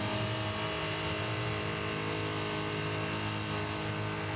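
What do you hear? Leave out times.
Holden VK Commodore V8 held at steady high revs during a burnout, its rear tyres spinning in a cloud of smoke. The engine note is loud and nearly constant in pitch.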